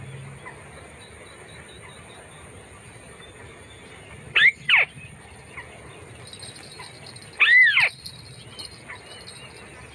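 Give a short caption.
White-browed crake calls.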